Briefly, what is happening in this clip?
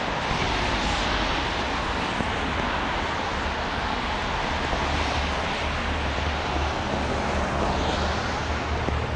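Steady rain falling on an umbrella held just overhead, mixed with traffic on a wet street.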